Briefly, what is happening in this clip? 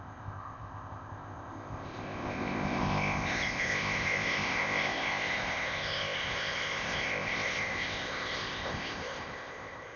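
Thameslink Class 700 electric multiple unit running through the station at speed without stopping.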